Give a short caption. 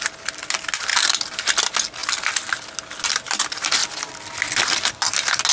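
Toy blaster packaging being handled and unpacked: a busy run of crinkling, rustling and sharp clicks from the cardboard box and its plastic inserts as the blaster and its parts are pulled out.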